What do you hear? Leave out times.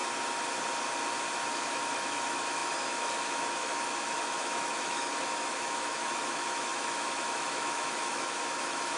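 Matsuura MAM-600HF-PC-2 CNC horizontal machining center running under power as its pallet changer swaps and turns the pallets.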